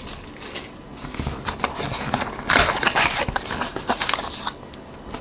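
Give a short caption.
Tearing and crinkling as a wrapped mini box of foil trading-card packs is torn open by hand and the packs are pulled out.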